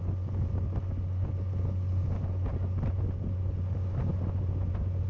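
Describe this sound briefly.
Outboard motor pushing a jon boat along at steady speed, with wind buffeting the microphone.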